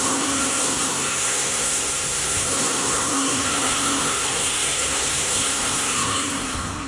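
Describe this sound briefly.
Tormach 1100M CNC mill cutting an aluminium plate: the spindle and end mill run under a steady hiss.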